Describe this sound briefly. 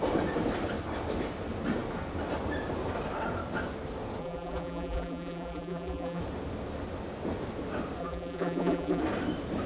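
Interior running sound of a JR 115 series DC electric multiple unit, heard from inside motor car KuMoHa 115-1005 at speed. A continuous wheel-and-rail rumble with a steady hum, broken by irregular clacks as the wheels pass over rail joints.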